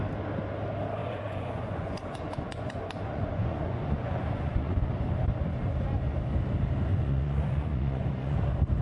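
Longboard wheels rolling fast on asphalt, with wind rushing over the microphone and a steady low hum underneath. A few quick clicks come around one and a half to two and a half seconds in.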